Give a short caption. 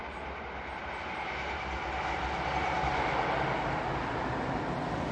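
EU07 electric locomotive hauling a passenger train, approaching and passing.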